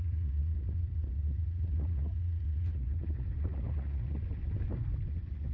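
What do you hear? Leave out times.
Narrowboat's diesel engine ticking over in a lock, a steady low throb.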